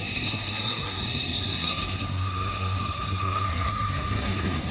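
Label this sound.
freight train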